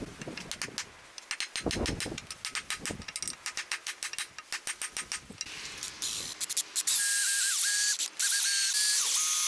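Rapid metal-on-metal hammer taps on a punch driving old handle wood out of an axe head's eye, then from about seven seconds in a handheld electric drill running as it bores out the wood in the eye, with one short stop partway. The drill is the loudest part.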